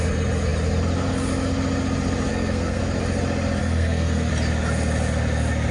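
A 2021 Ford F-150's twin-turbo V6 EcoBoost engine runs steadily under heavy load, straining to tow a loaded semi truck and trailer of about 65,000 lb on a stretch rope. Its tyres spin in loose dirt.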